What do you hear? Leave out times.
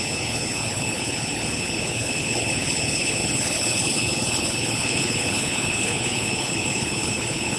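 Steady jet turbine noise: a loud, even roar with several high, steady whining tones that hold without change.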